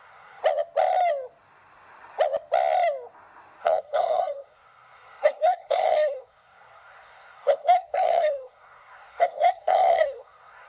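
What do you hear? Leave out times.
Spotted dove cooing.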